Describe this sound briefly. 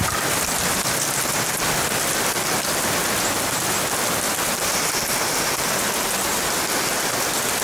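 A steady, even rushing hiss.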